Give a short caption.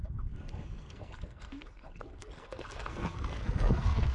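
A hooked blue threadfin salmon splashing and thrashing at the water's surface beside a small aluminium boat.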